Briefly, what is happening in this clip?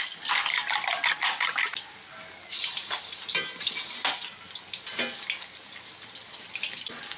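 Home-cooking sounds in a run of short cuts: food being cut and handled.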